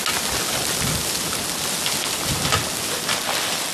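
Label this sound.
wind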